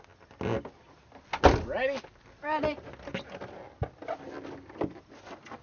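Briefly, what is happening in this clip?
Handling noise of a paddleboard being carried and loaded onto a car's roof rack: scattered knocks, rustling and footsteps, with short stretches of voices.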